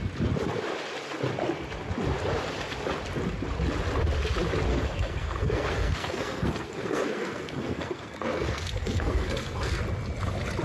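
Water splashing as a swimmer does butterfly stroke in a swimming pool, arms and kicking legs slapping the surface in a run of irregular splashes.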